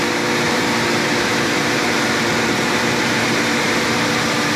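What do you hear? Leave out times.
Dual-fuel 50-ton bogie hearth forging furnace firing: a loud, steady roar of burners and combustion-air blowers, with a constant hum of several tones.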